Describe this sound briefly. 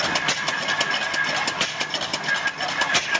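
Antique single-cylinder stationary gas engine, a hopper-cooled putt-putt engine with heavy flywheels, running steadily with a continuous train of rapid knocks from its firing and valve gear.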